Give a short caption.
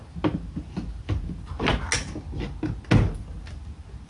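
Plastic glovebox compartment being worked into place in a car dashboard: a string of plastic knocks, clicks and rubs.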